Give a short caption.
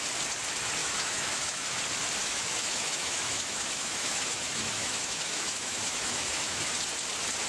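Heavy downpour falling steadily on trees and foliage.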